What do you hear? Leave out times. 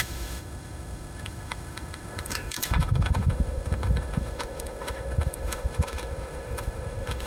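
Small clicks and rustling of hands handling wires and a wire stripper/crimper, with a few sharp clicks.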